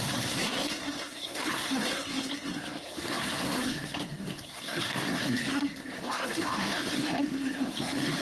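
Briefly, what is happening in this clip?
Water gushing from a lever-operated hand pump into a metal water pot as the handle is worked.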